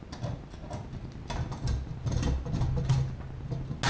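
Hand pop-rivet gun being squeezed, its jaws clicking in a few small strokes, then a single loud sharp crack about four seconds in as the blind rivet's mandrel snaps and the rivet sets in the wing rib.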